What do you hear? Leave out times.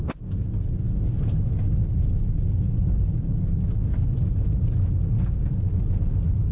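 Passenger car driving on a gravel road, heard from inside the cabin: a loud, steady low rumble of tyres and engine, with scattered clicks of loose gravel hitting the car.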